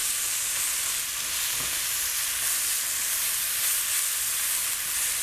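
Chopped onions and sliced mushrooms sizzling steadily in a frying pan as they sauté.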